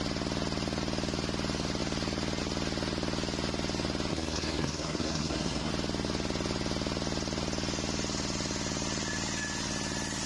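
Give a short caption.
Large circular sawmill blade ripping waru (sea hibiscus) timber, with a hiss of cutting over the steady hum of the saw's drive.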